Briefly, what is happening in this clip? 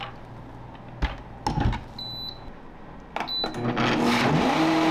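Eggs being cracked into a plastic blender jar: a run of sharp taps and cracks. Two short beeps from the blender's controls.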